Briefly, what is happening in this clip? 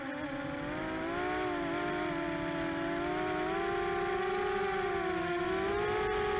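ImmersionRC Vortex 250 Pro racing quadcopter's four brushless motors and propellers whining loudly, heard close from the quad itself. The pitch rises and falls constantly with the throttle through hard turns.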